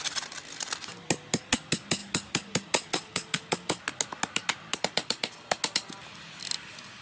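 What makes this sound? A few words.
hand saw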